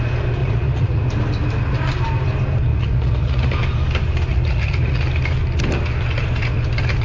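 Wheels of a rolling suitcase running over pavement: a steady low rumble with a rapid, continuous clatter of small ticks.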